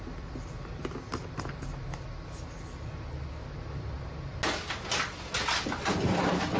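Light clicks of a glass jar and its wooden lid being handled, then a run of handling clatter that ends in one loud knock about six and a half seconds in.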